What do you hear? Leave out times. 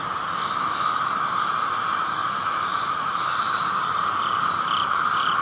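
Steady hiss of rain falling on a wet street.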